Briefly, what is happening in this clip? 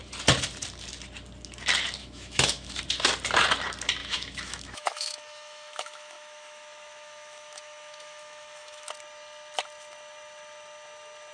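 Hands handling thin wooden inlay strips and clamps on a workbench: scattered clicks, taps and rustles.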